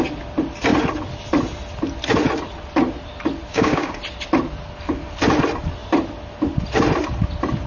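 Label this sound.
model aircraft engine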